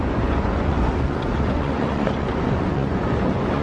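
Steady city street noise: a constant traffic rumble with no distinct events.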